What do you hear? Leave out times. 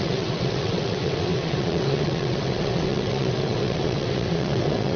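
Cessna 172R's four-cylinder Lycoming engine and propeller droning steadily, heard inside the cabin.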